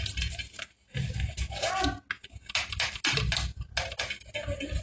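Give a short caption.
Cotton rubbing and scrubbing over a remote control's printed circuit board, wiping carbon off the button contacts with sanitizer. The sound is irregular scratchy strokes with small sharp clicks, in short runs with pauses between.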